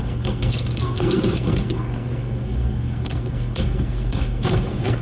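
Scissors cutting and scraping at the packing tape of a cardboard shipping box: irregular clicks and short scratchy rustles.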